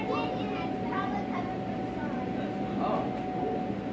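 Children's voices chattering in short bursts over a steady, even drone, the air blower that keeps the inflatable throne and play structures inflated.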